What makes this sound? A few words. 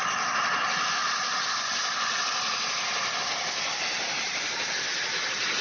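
steam train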